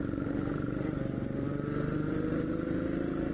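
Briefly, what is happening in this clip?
Yamaha XT250's single-cylinder four-stroke engine running under way, freshly rebuilt.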